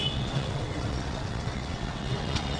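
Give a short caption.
Steady rumble of city street traffic.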